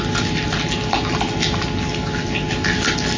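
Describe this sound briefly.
A dog gnawing on a bone: irregular sharp clicks and crunches of teeth on bone, over a faint steady hum.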